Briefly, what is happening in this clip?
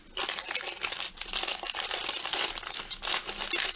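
Foil wrapper of a Bowman Draft baseball card pack being torn open and crinkled by gloved hands.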